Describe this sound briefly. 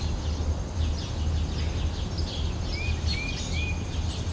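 Wild birds chirping and twittering.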